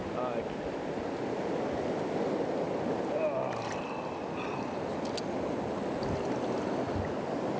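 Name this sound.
river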